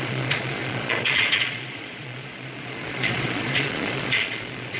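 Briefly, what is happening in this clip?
Factory-floor machinery.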